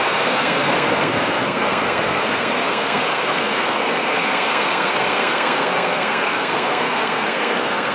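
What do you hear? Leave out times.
Jet airliner engines running at taxi power: a steady, even rushing noise with no distinct whine.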